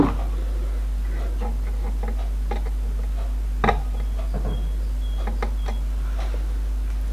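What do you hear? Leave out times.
Small metallic clicks and taps as short pieces of welding rod are set as rivets into holes in a model locomotive's metal frame clamped in a vice.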